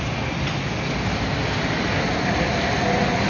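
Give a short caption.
Steady road traffic noise from vehicles running along the street.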